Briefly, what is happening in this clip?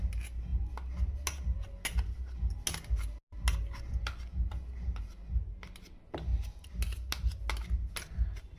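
Steel spoon scraping and clinking irregularly against a stainless steel bowl as beaten egg and banana are mashed and stirred together.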